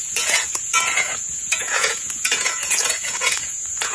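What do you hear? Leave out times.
Scrambled eggs sizzling in a skillet over a campfire while a spatula stirs them, with many short, irregular scrapes of the utensil against the pan.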